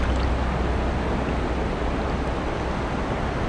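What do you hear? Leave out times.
Steady rushing water of a shallow river rapid.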